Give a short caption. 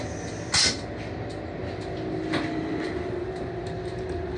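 Steady hum inside a Comet IV rail coach's stainless-steel restroom, broken by about a dozen sharp knocks and clunks at uneven intervals, some coming in close pairs.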